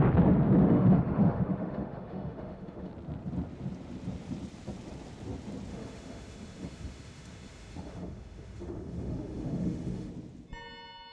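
Thunderstorm: a loud rumble of thunder, then steady rain with a second, softer rumble, dying away. Near the end a ringing chime of bell-like tones sounds, struck twice.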